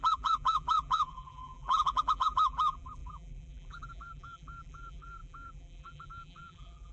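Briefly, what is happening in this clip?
Zebra doves (local perkutut) cooing: run after run of rapid, stuttering trilled coos.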